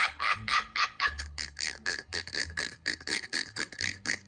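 Small dog yapping rapidly, about five short, high yaps a second with no break.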